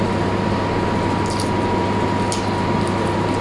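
Soft wet mouth sounds of someone eating fried instant noodles with chopsticks: a few brief slurping and chewing smacks about one and a half and two and a half seconds in, over a steady background hum.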